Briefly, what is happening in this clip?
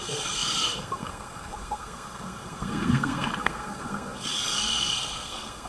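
Scuba diver breathing through a regulator: a muffled inhale.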